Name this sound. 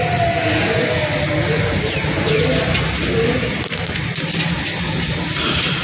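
pigeon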